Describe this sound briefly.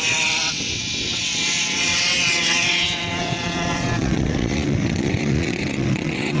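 Dirt-bike motorcycle engines revving hard, their pitch rising and falling repeatedly as the bikes accelerate and back off, with more than one engine heard at once at times.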